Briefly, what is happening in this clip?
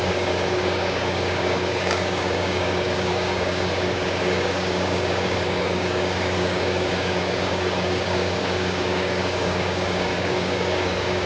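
A steady low hum with a faint constant whine above it, unchanging throughout.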